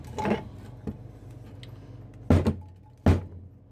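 Cut sections of a steel motorcycle exhaust pipe being handled and set down on a metal workbench: light clatter, then two loud knocks less than a second apart.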